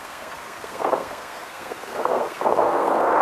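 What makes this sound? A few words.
wind noise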